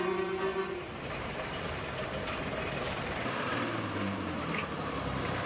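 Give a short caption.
Heavy classic diesel trucks driving past in a slow convoy.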